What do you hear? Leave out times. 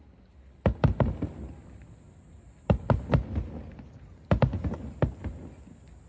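Aerial firework shells bursting in volleys.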